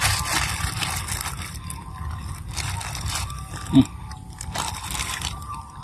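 A macaque biting and chewing juicy orange-fleshed fruit close to the microphone, with wet, irregular crunching. About three and a half seconds in there is one short, low sound that falls in pitch, the loudest moment.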